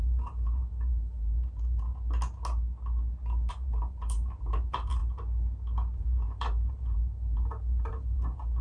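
Scattered small clicks and ticks of hands handling stiff copper wires and screwing a plastic wire nut onto the black wires, over a steady low hum that pulses about two to three times a second.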